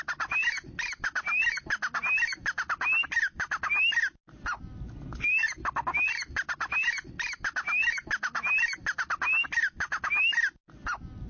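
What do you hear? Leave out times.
Grey francolin (teetar) calling loudly.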